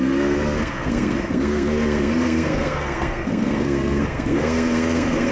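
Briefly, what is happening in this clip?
Dirt bike engine being ridden hard on a trail, its pitch rising and falling again and again as the throttle is opened and closed.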